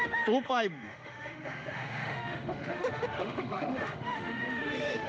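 Several gamefowl roosters crowing, their calls overlapping one after another at different pitches, with some clucking.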